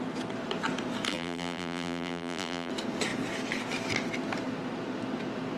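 Cardboard packaging being opened and handled: scattered light clicks and scrapes that stop about four and a half seconds in, over a steady low hum.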